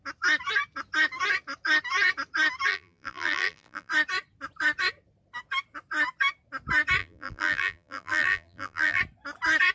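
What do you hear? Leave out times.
Helmeted guinea fowl calling.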